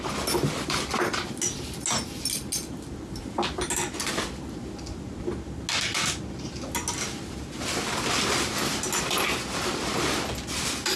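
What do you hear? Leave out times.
Clothes hangers clicking and clacking against each other and the closet rail, with clothes rustling, as garments are sorted and hung. The clicks come in irregular clusters.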